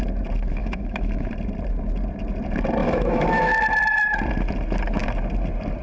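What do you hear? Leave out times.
Mountain bike rolling fast over a gravel forest trail, heard from a bike- or helmet-mounted action camera: constant wind rumble on the microphone with tyre crunch and rattling of the bike.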